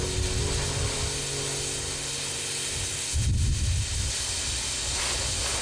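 Gas torch flame hissing steadily while brazing bronze rod joints, with a low rumble that swells briefly about three seconds in.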